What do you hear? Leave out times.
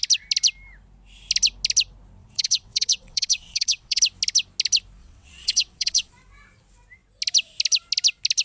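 Bar-winged prinia (ciblek) calling vigorously.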